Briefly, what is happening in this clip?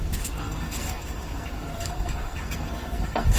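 Hand scraping of a hardwood block with a small metal blade, in quick repeated strokes.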